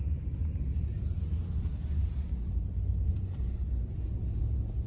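Steady low rumble of a car's engine and tyres on a snow-covered road, heard from inside the cabin.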